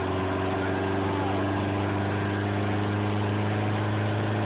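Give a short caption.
Cummins 4BT 3.9-litre four-cylinder turbo-diesel in a 1995 Ford Ranger running hard on a chassis dyno, a loud, even diesel drone at a steady engine speed.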